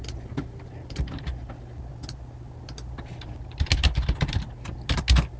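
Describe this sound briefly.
Typing on a computer keyboard.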